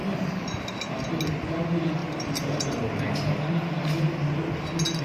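Light metallic clinks and taps of small steel refrigerator-compressor parts being handled, a few scattered through, over a steady low hum.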